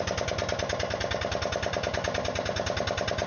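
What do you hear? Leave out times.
Power hammer running, striking sheet metal in a rapid, steady train of blows.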